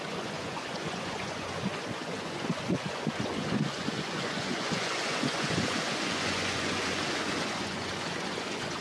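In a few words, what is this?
water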